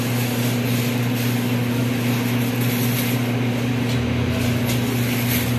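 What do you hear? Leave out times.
Steady low electrical hum of running machinery, a constant drone over a background hiss.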